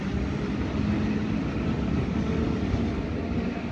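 Electric commuter train rolling past on the tracks: a steady rumble of wheels on rail with a low hum running under it.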